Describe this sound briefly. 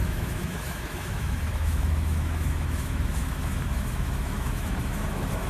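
Car engine and road noise heard from inside a slow-moving vehicle: a steady rumble.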